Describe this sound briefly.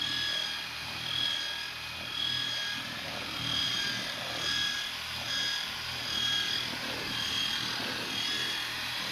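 Electric drill with a paddle mixer running continuously in a bucket of tile adhesive.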